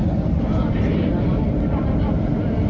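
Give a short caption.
Inside an SMRT C151 train standing at a station platform, with a steady background of train and station noise.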